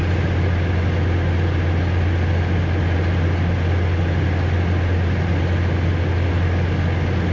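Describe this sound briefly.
Steady low engine drone of the Alishan Forest Railway train, heard from the cab, holding an even level and pitch throughout.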